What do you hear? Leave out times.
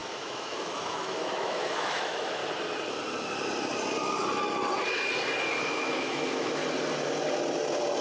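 Motor vehicles passing by, the noise swelling and fading.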